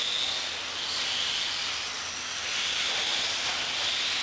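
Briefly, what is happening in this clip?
Several electric 1/10-scale RC off-road buggies racing, their motors and gears giving a high-pitched whine that rises and falls as they accelerate and slow for the corners, over a steady hiss.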